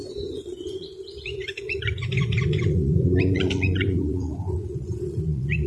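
Bulbul giving quick runs of chattering notes, in bursts about one and a half seconds in, around four seconds, and again at the very end, over a steady low hum.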